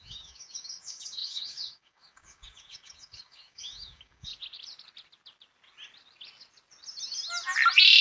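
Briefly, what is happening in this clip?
Birds chirping faintly and on and off.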